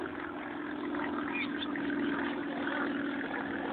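Distant drone of a light aerobatic plane's piston engine and propeller as it flies away, a steady hum that swells slightly midway. Faint chirps sound over it.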